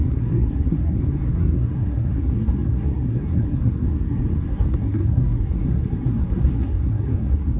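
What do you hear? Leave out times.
Inside the cabin of a Boeing 737-800 on its takeoff roll: the CFM56-7B27E turbofans at takeoff thrust make a steady, loud, deep rumble.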